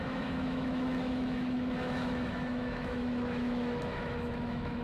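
Antonov An-225's six Progress D-18T turbofan engines at takeoff power as the aircraft rolls down the runway: a loud, steady jet roar with a droning hum in it. The hum steps slightly lower in pitch about three and a half seconds in.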